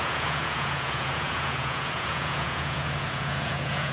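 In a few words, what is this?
rain and train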